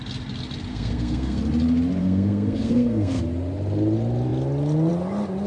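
Nissan GT-R's twin-turbo V6 accelerating hard away, its engine note climbing steadily in pitch. The pitch drops briefly about three seconds in, then climbs again.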